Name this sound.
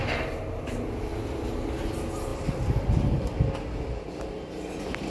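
elevator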